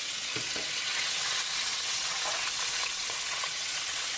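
Battered chicken deep-frying in hot oil, a steady loud sizzle, with a couple of light clicks.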